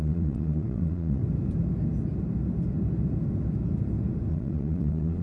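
Steady low roar inside the cabin of an Airbus A330-300 climbing after takeoff: engine noise and rushing airflow heard from a window seat over the wing.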